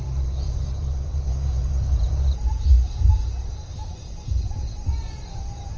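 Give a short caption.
Forest ambience: a steady, high-pitched chorus of insects.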